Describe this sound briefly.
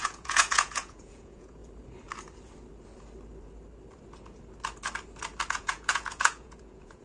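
Moyu Meilong 2×2 speed cube being turned fast during a timed solve.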